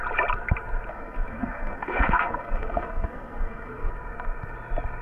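Muffled sloshing and gurgling of lake water around a camera held at or under the surface, over a steady hum. A few knocks come through, the loudest a little after two seconds in.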